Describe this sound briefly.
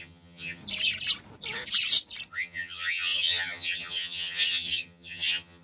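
Budgerigars chirping and chattering without a break, a dense stream of quick, bright calls.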